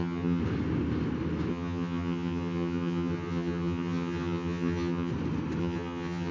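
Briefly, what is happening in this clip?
Fendt 818 tractor pulling a Claas Quadrant 2200 large square baler while baling hay: a steady engine drone under load with the baler's rhythmic mechanical clatter.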